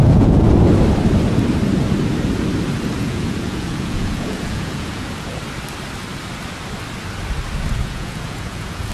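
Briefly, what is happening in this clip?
Thunderstorm: steady rain with rolling thunder.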